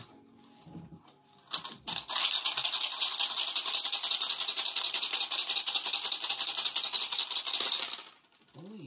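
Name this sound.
rune stones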